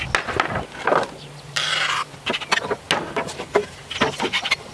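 Wooden pallet boards being handled and taken apart: a run of sharp wooden knocks and clatters, with a short scraping rasp about two seconds in.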